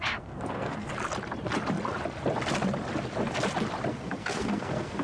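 Water slapping against the hull of a rowing eight moored beside a pontoon, in short splashes roughly once a second.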